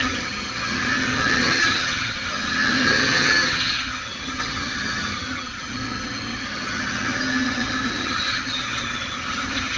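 Off-road vehicle's engine under way on a rough dirt trail, its revs rising and falling again and again with the throttle. A single sharp knock just after the start.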